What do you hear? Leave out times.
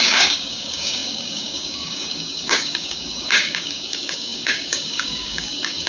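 Hard plastic action figure being handled.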